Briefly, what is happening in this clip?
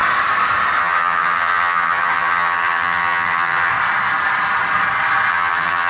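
TCS WOW DCC sound decoder playing an ALCO 244 turbocharged diesel prime mover with the throttle open, running steadily through the model locomotive's small speaker.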